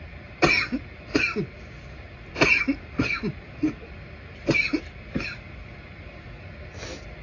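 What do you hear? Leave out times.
A person coughing repeatedly after inhaling bong smoke.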